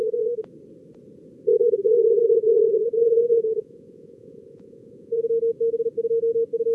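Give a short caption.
Fast Morse code (CW) in tones around 400–500 Hz, from a contest-practice simulator working a pileup of simulated callers and the operator's own sent exchanges.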